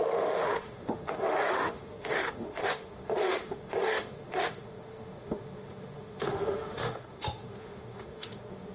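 Knife blade scraping cubed butter and minced onion off a cutting board into a casserole dish. It is a run of short scrapes in the first half, with two more about six seconds in.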